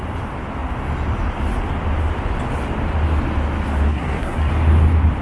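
City street ambience: traffic noise under a strong, steady low rumble.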